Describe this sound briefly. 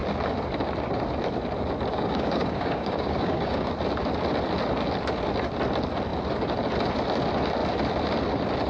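Rain falling on a car's windows, heard from inside the car: a steady hiss of rain with scattered sharper taps of individual drops striking the glass.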